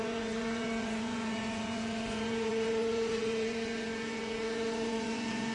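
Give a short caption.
Hydraulic baling press running.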